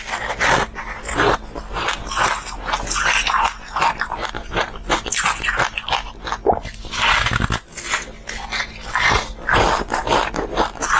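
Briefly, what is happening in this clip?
Biting and chewing a porous, multicoloured block of ice up close: a dense, continuous run of crunches and crackles, with louder bites now and then.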